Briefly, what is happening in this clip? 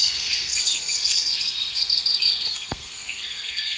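Many birds chirping and calling over one another in a dense, high-pitched chorus that goes on without a break.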